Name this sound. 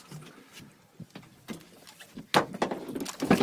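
voices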